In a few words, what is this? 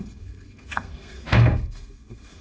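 dough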